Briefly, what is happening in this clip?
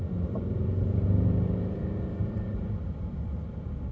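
Car driving on an asphalt road, with steady low engine and tyre rumble.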